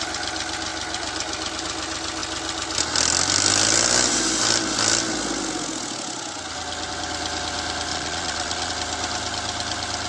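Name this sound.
tractor engine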